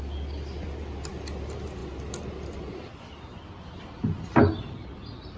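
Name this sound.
wooden beam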